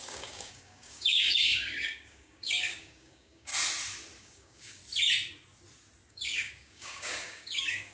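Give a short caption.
Budgerigars chirping.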